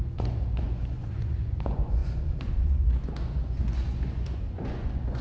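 Scattered taps and light thumps of footsteps and movement on a wooden floor, over a steady low rumble.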